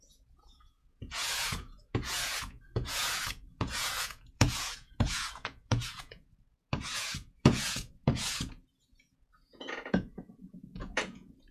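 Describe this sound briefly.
Trading cards and pack wrappers being handled.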